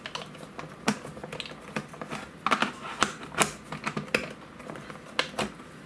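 Irregular sharp plastic clicks and taps from the plastic top cover of an Antec MX-1 hard drive enclosure being handled and pressed onto the case.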